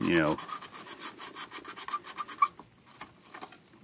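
Fiberglass scratch brush scrubbing corrosion off the copper traces of a CB radio's circuit board, in quick rhythmic rasping strokes that grow fainter about two and a half seconds in. The corrosion is damage from leaking electrolytic capacitors.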